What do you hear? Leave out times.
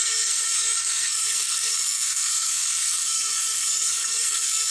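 Small high-speed rotary tool running steadily with an even high whine, cleaning rust off a tubular metal luggage rack.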